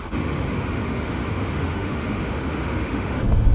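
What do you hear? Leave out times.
Cabin noise inside a Honda Vezel Hybrid.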